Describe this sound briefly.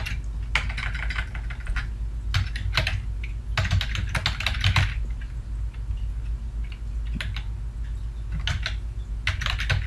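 Computer keyboard typing: quick runs of key clicks in several bursts with short pauses between them, over a low steady hum.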